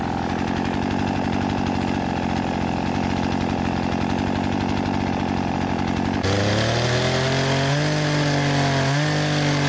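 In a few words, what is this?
chainsaw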